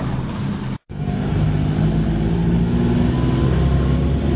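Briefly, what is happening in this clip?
Car door knocks and clicks as it is opened and shut.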